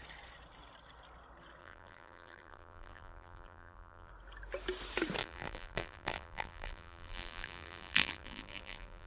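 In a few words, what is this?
water pouring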